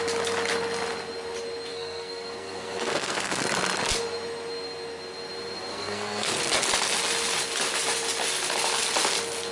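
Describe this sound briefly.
Upright vacuum cleaner running with a steady motor hum while its brushroll sucks up small pieces of cut cardboard from carpet.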